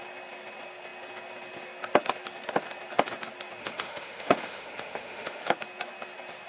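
Long cooking chopsticks knocking against a stainless steel bowl while mixing mayonnaise-dressed spaghetti salad: irregular sharp clicks, several a second, starting about one and a half seconds in.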